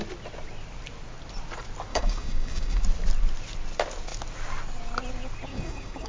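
Great Pyrenees dogs eating from food bowls: scattered sharp clicks and crunches, three of them louder and about two seconds apart.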